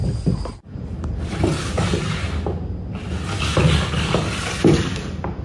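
A kitten pushing an overturned clear plastic container across a laminate floor: the container scrapes and rubs along the boards in two stretches of about two seconds each, with small knocks, starting about half a second in.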